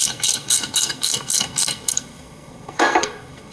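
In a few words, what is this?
ratchet wrench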